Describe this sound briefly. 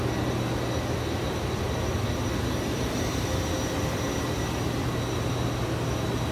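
A steady, loud mechanical drone with a strong low hum and faint high steady whines.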